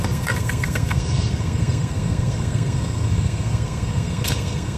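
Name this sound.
outdoor ambience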